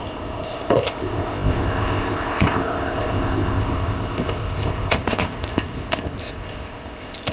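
Hand-work noise on a car heater box: scattered clicks and light rustling as gloved hands work a retaining clip and the plastic and metal parts around it, with a sharp click about four and a half seconds in. A low hum sits underneath through the middle.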